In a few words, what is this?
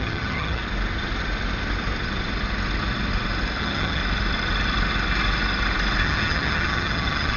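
engine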